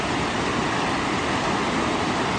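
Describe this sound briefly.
Steady loud rush of ocean surf at the water's edge as a shallow wave washes over wet sand, with a low rumble of wind on the microphone.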